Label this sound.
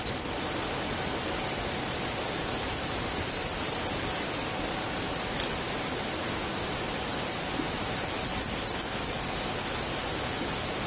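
songbird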